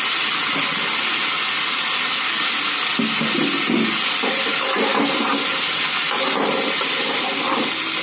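Yardlong beans and potatoes frying in oil in an aluminium kadhai with a steady sizzle. From about three seconds in, a steel spatula scrapes and tosses them several times.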